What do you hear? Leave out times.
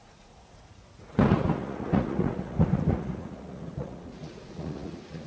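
Steady rain with rolling thunder.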